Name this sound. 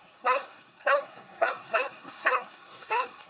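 dog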